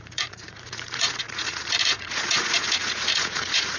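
A plastic snack bag of peanut M&M's crinkling as it is shaken and tipped out, with the candies clattering onto the table. A sharp click about half a second in, then a run of crackles.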